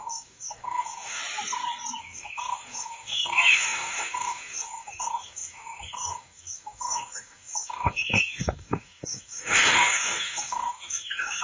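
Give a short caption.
Forest ambience.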